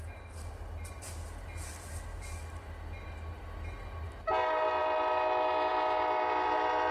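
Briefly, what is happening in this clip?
RJ Corman diesel locomotive's air horn sounding the grade-crossing signal, long, long, short, long, as the train approaches the crossing. Under it, a steady low rumble from the approaching train.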